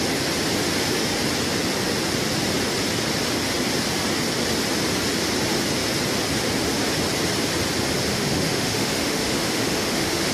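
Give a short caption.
Steady rushing of a fast-flowing muddy river, an even wash of water noise that does not let up.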